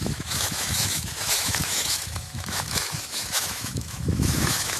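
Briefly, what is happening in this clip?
Footsteps crunching through dry fallen leaves and creek-bed gravel, uneven and crackly, over a low, uneven rumble on the microphone.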